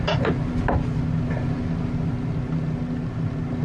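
Three sharp metallic clicks in the first second as an open-end wrench works loose a small fitting on a diesel fuel manifold. A steady low hum runs underneath.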